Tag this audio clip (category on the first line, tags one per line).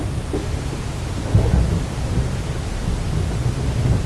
Soundscapes > Other
automobile
car
CarEngine
drive
engine
motor
vehicle